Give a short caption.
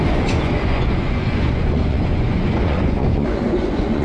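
Harz narrow-gauge steam locomotive 99 7240-7 starting a train.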